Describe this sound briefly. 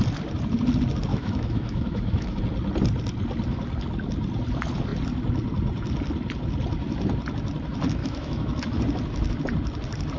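Wind blowing across the microphone, with water lapping and splashing as a paddle is dipped alongside a small Pelican Bass Raider 10E fishing boat on choppy water. A few faint clicks and knocks come through now and then.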